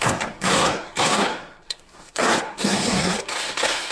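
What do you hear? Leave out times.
Blue 24-volt cordless driver run in several short bursts.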